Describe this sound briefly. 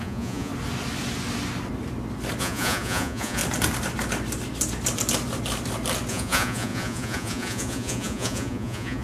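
A cloth or wipe rubbing in repeated strokes.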